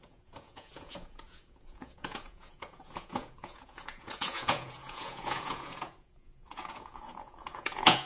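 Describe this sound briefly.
A Funko Pop cardboard window box and its clear plastic insert being opened by hand: a run of small clicks and crinkles.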